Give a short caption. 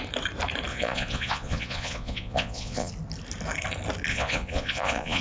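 Close-miked eating sounds of someone slurping and chewing saucy stir-fried instant noodles (cheese stir-fried ramyeon).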